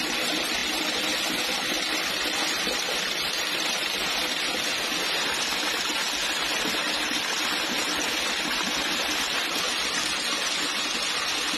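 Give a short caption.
Heavy falling water splashing onto water without a break, a steady rushing hiss like a hard downpour.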